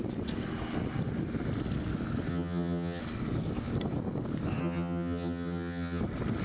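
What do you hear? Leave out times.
Wind buffeting the microphone: a steady, dense low rumble.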